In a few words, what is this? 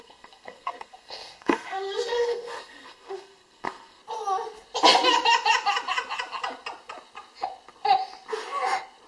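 baby laughter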